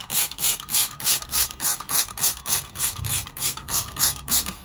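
Plastic trigger spray bottle set to mist, pumped rapidly at about five sprays a second, each spray a short hiss of tap water; the spraying stops just before the end.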